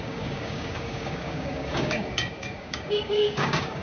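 Steady noise of a busy roadside food stall: traffic from the street mixed with the sizzle of potato chips deep-frying in a well of hot oil, with a few sharp clatters.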